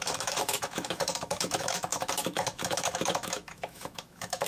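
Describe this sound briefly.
Typing on a Topre FC660C keyboard in a Heavy-6 aftermarket case.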